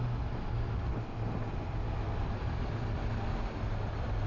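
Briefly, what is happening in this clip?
Riding a motorcycle through city traffic: the bike's engine runs at a steady cruise under constant wind and road rumble, with the engines of surrounding cars and scooters mixed in.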